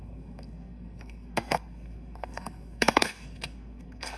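Dry dog kibble clicking and rattling against a plastic container and a plastic scoop cup as it is handled, with two louder clusters of clicks about one and a half and two and a half seconds in, and a rustle of kibble shifting as the cup digs in near the end.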